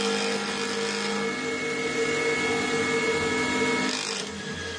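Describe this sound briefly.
Milling machine cutting with a two-insert carbide dovetail cutter: a steady machining whine made of several held tones. The set of tones shifts a few times as the cut goes on.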